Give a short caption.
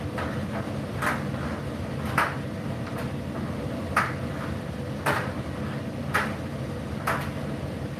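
Indesit IDC8T3 8 kg condenser tumble dryer running, its drum tumbling a load with a steady hum and scattered clicks and knocks from the clothes turning.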